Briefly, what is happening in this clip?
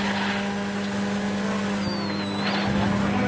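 Inside the cabin of a Volkswagen Polo R5 rally car at full attack on a gravel stage: its 1.6-litre turbocharged four-cylinder engine revs hard through the gears.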